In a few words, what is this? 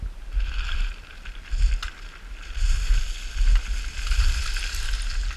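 footsteps on scree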